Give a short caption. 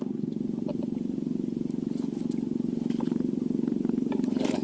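Small riverboat's engine running steadily with an even, low drone, with a few light clicks and knocks on top.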